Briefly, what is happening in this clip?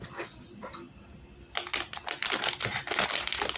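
Plastic snack packet crinkling as hands handle and rub across it.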